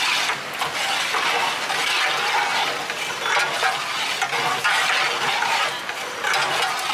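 Long metal ladle stirring daal and rice in a large metal cooking pot, scraping and clinking against the pot's sides in repeated strokes.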